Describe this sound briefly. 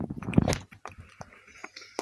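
Central American painted wood turtles biting and crunching superworms from a stainless steel bowl, with scattered small clicks and crunches.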